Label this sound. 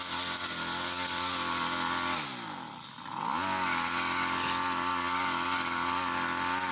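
brush cutter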